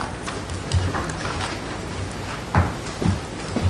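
Irregular faint clicks and knocks, with a few low thumps, from people moving about and settling in at a panel table.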